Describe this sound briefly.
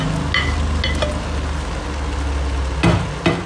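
Diced bell peppers tipped into a pan of bopis that sizzles lightly.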